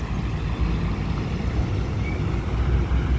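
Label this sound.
motorboat engine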